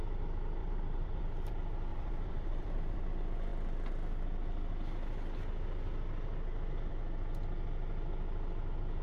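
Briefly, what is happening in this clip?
Hyundai D6CE six-cylinder diesel of a 25-ton dump truck starting from cold.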